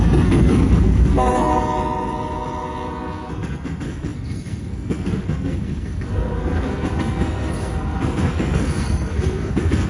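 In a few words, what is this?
train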